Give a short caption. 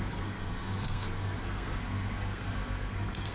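A few scattered computer keyboard keystrokes and clicks over a steady low hum.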